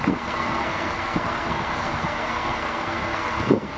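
Heavy diesel engine of a crawler crane running steadily at low revs with an even hum while it holds up a large steel pipe section.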